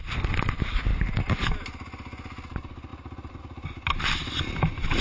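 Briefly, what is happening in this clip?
Dirt bike engines idling steadily, with loud knocks and scraping rubs close to the microphone in two bursts and a few single knocks.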